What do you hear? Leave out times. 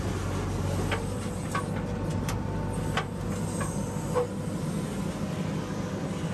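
Diesel engine of a JCB 3DX backhoe loader running steadily while working, with scattered clanks and knocks throughout.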